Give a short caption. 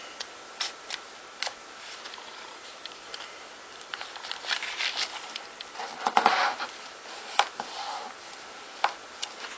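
A sheet of 15 cm origami paper being folded, creased and unfolded by hand: faint, uneven rustling and crinkling with crisp little clicks as folds are pressed flat.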